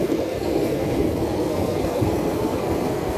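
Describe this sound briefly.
Steady rumbling roar of breaking beach surf mixed with wind buffeting the phone's microphone.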